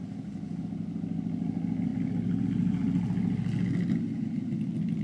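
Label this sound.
race car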